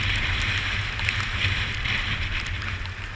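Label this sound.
snow sliding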